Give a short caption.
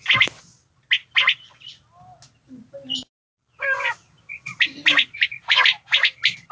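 Female common quail calling: short, sharp, high notes repeated in quick runs.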